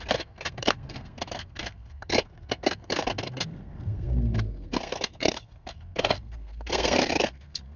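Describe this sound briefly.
Metal hand tools clicking, knocking and scraping against the battery pack's aluminium cooling plates in quick, irregular strokes.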